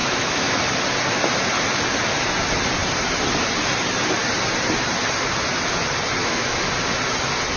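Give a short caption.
Hailstorm.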